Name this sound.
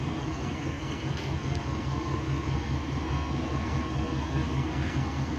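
diesel locomotive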